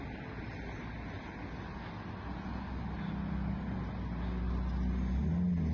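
Street traffic: a car engine's low hum grows louder over the second half as it approaches, loudest shortly before the end.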